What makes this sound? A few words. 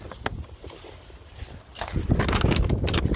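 paper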